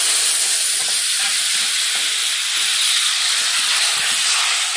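Wet ground masala sizzling with a steady hiss as it hits hot mustard oil in a kadhai and is stirred with a flat metal spatula.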